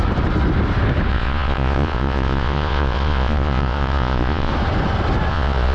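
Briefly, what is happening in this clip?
Safari jeep driving over sand dunes: a steady, loud rush of engine and wind buffeting the microphone, heaviest in the low end.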